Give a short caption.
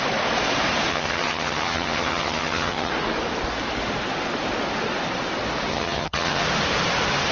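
Rushing mountain stream tumbling over boulders and small falls: a steady, even rush of white water.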